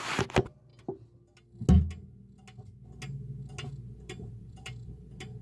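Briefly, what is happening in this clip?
Howard Miller grandfather clock movement ticking steadily, heard from inside the clock case.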